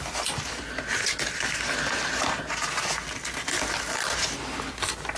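Paper sticker sheets being handled off to the side: light rustling and crinkling with scattered small clicks and taps.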